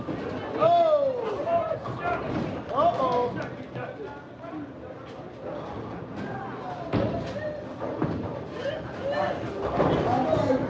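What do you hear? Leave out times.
Voices talking in a large, echoing bowling alley hall.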